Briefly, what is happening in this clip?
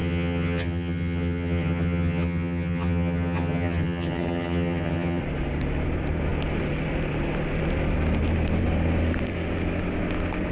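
Bus engine heard from inside the cab, running under load with its pitch climbing as it revs and dropping back several times.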